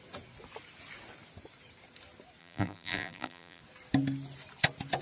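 Scattered light rustles and knocks from hands handling dry grass and fish on a styrofoam float, with a short low steady hum about three and a half seconds in.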